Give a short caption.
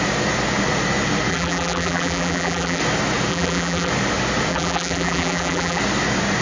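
A steady mechanical hum with a rush of air and a thin high tone running under it, the sound of machinery or a blower running without a break.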